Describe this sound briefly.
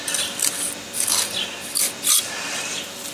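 Small steel trowel scraping patching mortar against brick and in a mortar tub: a series of short, sharp scrapes.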